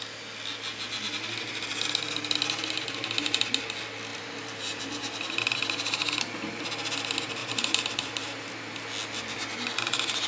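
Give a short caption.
3D printer running a print: its stepper motors whir and buzz in shifting pitches as the print head and extruder move, over a steady fan hum, with a few light clicks.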